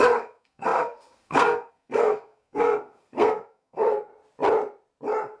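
Basset hound barking over and over at an even pace, about ten sharp barks, roughly one every two-thirds of a second.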